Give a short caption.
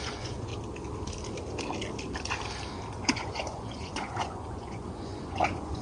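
A dog wading and paddling in shallow river water, splashing and sloshing.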